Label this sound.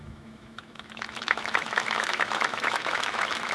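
applause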